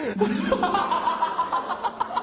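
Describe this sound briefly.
Several men laughing, chuckling and snickering in bursts.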